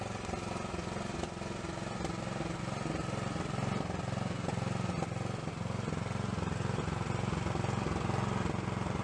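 Two-stage snowblower's small single-cylinder engine running steadily with a rapid chugging beat, getting a little louder near the end.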